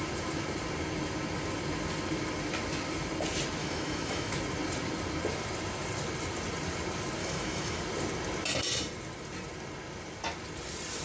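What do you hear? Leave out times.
Curry bubbling in a covered stainless steel pot.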